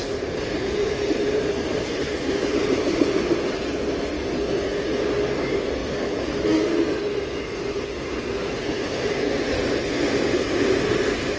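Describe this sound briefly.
Freight train of autorack cars rolling past: a steady rumble of steel wheels on rail.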